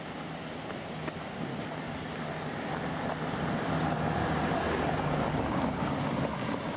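A motor vehicle's engine humming steadily over road noise. It grows louder for a few seconds midway, then the hum drops away near the end.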